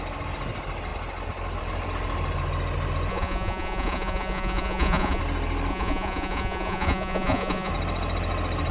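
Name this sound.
garbage truck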